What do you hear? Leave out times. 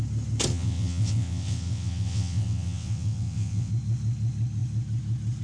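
Volkswagen Jetta GLI engine idling through a straight-piped exhaust, a steady low pulsing rumble.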